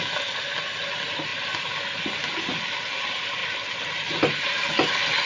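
Chicken and potato pieces sizzling steadily as they fry in hot oil in a metal pot, stirred with a spatula that knocks against the pot a few times, twice more loudly a little past the middle.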